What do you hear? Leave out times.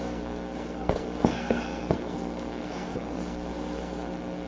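Stiff gingerbread dough being pressed and knocked together by hand on a countertop: a few short thumps.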